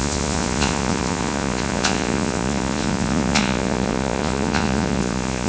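Food sizzling as it cooks: a steady hiss with a few sharp crackles scattered through it.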